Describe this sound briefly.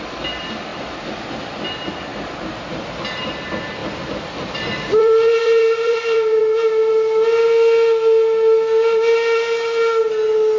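Wood-burning 4-4-0 steam locomotive Eureka & Palisade No. 4 working hard upgrade, its exhaust chuffing steadily.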